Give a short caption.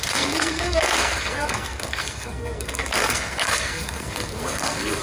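Outdoor ball hockey play: indistinct shouts from players across the rink, with a few sharp clacks of hockey sticks hitting the ball and the pavement.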